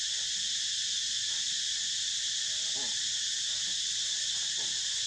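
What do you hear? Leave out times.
Steady high-pitched drone of a cicada chorus.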